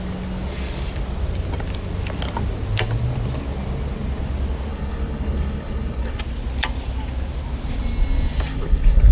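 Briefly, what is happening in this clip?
Fishing tackle being handled on a boat over a low steady hum.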